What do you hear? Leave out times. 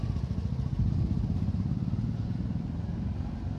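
Motorcycle engine running at low revs, a rapid low pulsing that slowly fades as the bike rides away.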